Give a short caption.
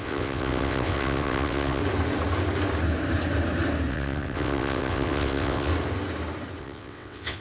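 Homemade string-pull spin painting machine spinning up with a bare board on its turntable.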